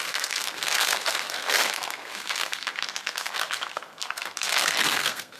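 Thin plastic packaging crinkling and rustling as hands pull small plastic bags of beads out of a clear plastic shipping bag, with louder crackling surges about one and a half seconds in and again near the end.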